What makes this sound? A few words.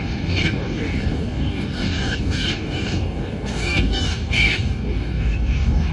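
animal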